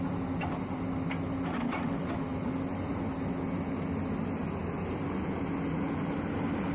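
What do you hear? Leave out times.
Hyundai 220L crawler excavator's diesel engine running steadily under load as the machine digs and swings.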